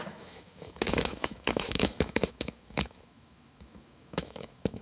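Handling noise from the recording phone being gripped and repositioned: a quick flurry of sharp clicks and rubs, then a few scattered clicks near the end.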